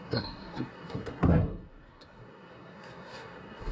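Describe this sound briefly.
Clunks, knocks and rattles of parts being handled and fitted back into a golf cart's floor around the accelerator pedal assembly.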